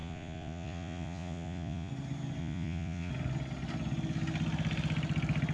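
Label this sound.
excavator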